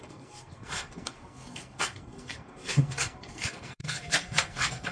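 A series of short scrapes and knocks from a plasterer's trowel working sand-and-cement mortar on a brick wall, the sharpest knock about three seconds in.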